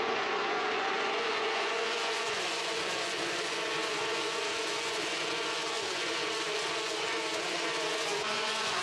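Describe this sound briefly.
Formula 3 race cars' V6 engines running at high revs along the circuit, several cars one after another, their engine notes rising and falling as each one passes.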